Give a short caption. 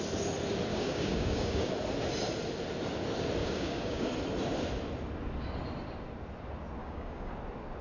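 Vintage New York City subway train of R33 and R12 cars running past along the platform, steel wheels on the rails.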